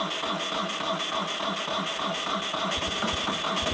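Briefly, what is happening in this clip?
Kubota B26 tractor's diesel engine starting from cold after sitting in deep snow.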